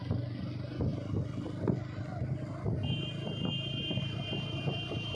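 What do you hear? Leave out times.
Motorcycles in a convoy running steadily.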